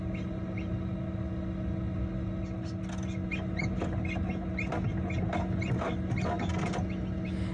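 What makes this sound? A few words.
chick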